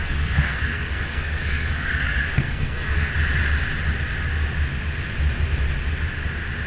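Wind buffeting the microphone of a bicycle-mounted camera while riding, with a steady low rumble and hiss from the road and tyres. A single sharp click about two and a half seconds in.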